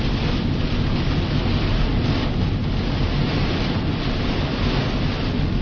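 Steady rush of heavy rain and wet-road noise heard inside the cabin of a Honda Odyssey minivan driving on a highway through a storm.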